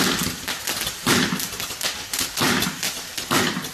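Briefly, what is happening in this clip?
Multi-shot firework barrage going off.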